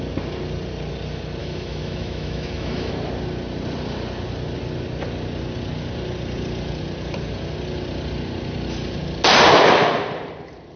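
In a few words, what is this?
rifle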